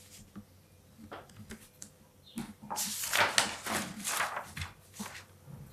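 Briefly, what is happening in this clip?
Paper rustling and being handled on a desk, in short scattered rustles and clicks.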